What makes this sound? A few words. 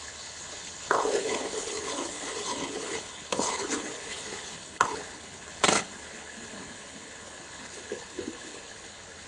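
frying food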